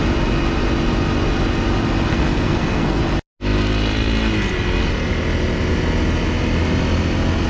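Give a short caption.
Honda CRF250L's single-cylinder four-stroke engine running while riding, its pitch rising and falling with the throttle.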